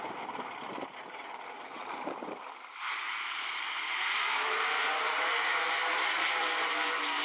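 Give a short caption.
Two drag-racing V8 engines rumble and rev at the starting line.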